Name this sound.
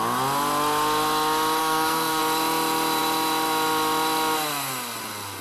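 brush cutter engine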